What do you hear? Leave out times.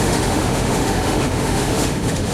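Diesel locomotive running, heard from inside its cab.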